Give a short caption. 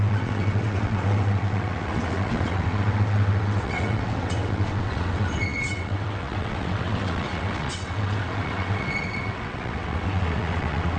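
Class 55 Deltic diesel locomotive with its twin Napier Deltic engines running steadily as it draws past hauling coaches, a constant low hum.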